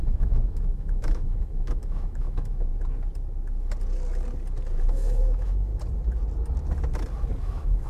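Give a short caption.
Car driving slowly, heard from inside the cabin.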